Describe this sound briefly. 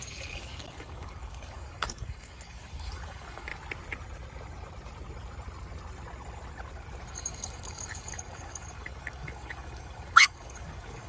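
Shallow stream trickling over rocks.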